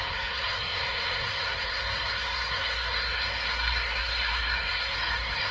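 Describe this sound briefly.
TGBOX cordless portable tire inflator's small piston compressor running steadily with an even buzzing hum, pumping up a bicycle tire.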